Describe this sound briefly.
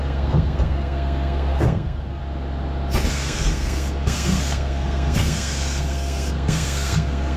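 Pneumatic Huck gun setting Huck lockbolts one after another: repeated bursts of air hiss, each with a sharp snap as the pintail breaks off. A steady low hum runs underneath.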